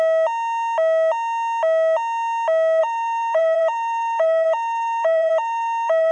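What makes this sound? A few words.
siren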